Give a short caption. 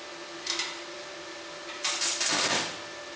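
Stick (MMA) welding arc from a 3.2 mm electrode at 120 amps on a Daesung MIG-120 SE inverter welder.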